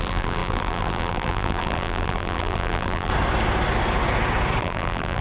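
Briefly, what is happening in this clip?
Kenworth semi truck's diesel engine idling steadily.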